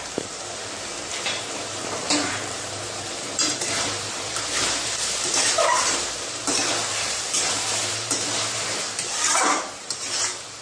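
Flat metal spatula stirring and scraping a thick potato and drumstick curry around a metal karai, in repeated strokes over a steady sizzle of the curry frying.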